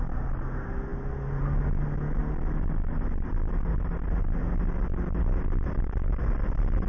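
2001 Subaru Impreza 2.5 RS's 2.5-litre flat-four engine pulling hard under acceleration on a track straight, heard from inside the cabin over road and wind noise, its pitch rising slowly as speed builds. A brief high squeal right at the start.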